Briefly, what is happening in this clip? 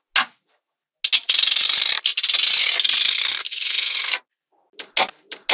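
Small neodymium magnetic balls snapping into place in stacks, as sharp separate clicks in quick runs.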